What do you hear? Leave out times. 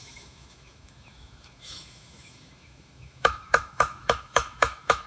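Wooden baton knocking down onto a knife to cut a V notch into a stick on a stump. Two single knocks early on.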